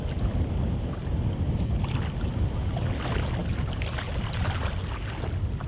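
Wind buffeting the microphone, over the splashing of a hooked pink salmon thrashing in shallow water as it is drawn ashore, with a few sharper splashes about two to four seconds in.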